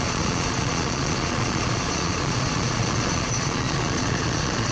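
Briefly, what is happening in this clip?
A parked coach bus idling close by, a steady, unbroken drone.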